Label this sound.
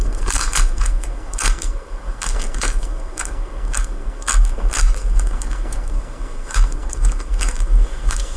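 Rubik's cube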